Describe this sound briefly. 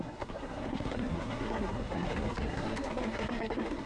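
Canyon Strive enduro mountain bike running down a rough trail: tyres on dirt and rock, with constant clattering and rattling from the bike.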